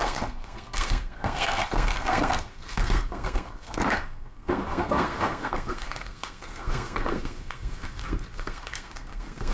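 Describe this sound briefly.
Trading-card pack wrappers being torn open and crinkled while cards are handled.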